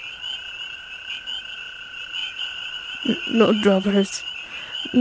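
A toad's unbroken high trill, steady in pitch. A voice speaks briefly a little past halfway and again near the end.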